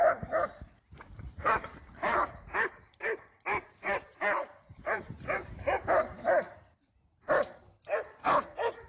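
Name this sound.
dog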